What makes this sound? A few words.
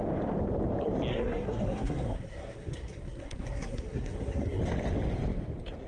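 wind noise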